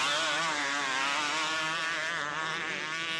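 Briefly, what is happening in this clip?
Motocross bike engines revving hard and backing off as they are ridden round a dirt track, the pitch climbing and dropping again and again through the gears and over jumps.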